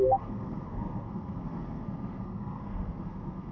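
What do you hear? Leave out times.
Car engine accelerating, heard from inside the cabin.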